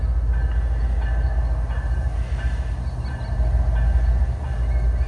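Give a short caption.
Low rumble of two GE ES44AH diesel locomotives approaching on a light engine move.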